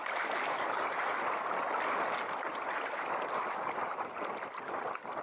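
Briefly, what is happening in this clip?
Steady rushing and splashing of churning tidal river water around a kayak, with a few sharp splashes or ticks now and then. The churn comes from a strong tidal eddy where a side river meets the main stream.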